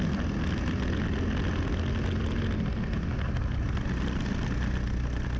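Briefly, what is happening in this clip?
Briggs & Stratton LO206 single-cylinder four-stroke kart engine running hard under racing load, heard from onboard the kart: a loud, steady engine note that shifts only slightly in pitch.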